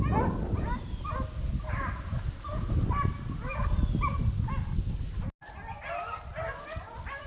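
A pack of rabbit beagles baying in the distance, many short yelping calls overlapping as they run a rabbit's trail, over low rustling from walking through dry brush and leaves. The sound cuts out for a moment about five and a half seconds in.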